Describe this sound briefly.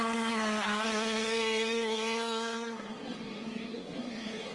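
Small 49cc two-stroke dirt bike engines revving hard as racers pass.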